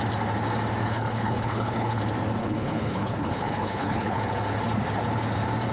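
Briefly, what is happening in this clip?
A motor vehicle's engine running steadily while driving, with tyre and road noise, heard from inside the cab.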